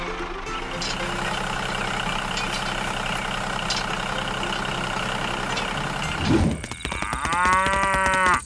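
A tractor engine running steadily, then a short thump about six and a half seconds in. A cow moos once near the end, rising and then falling in pitch.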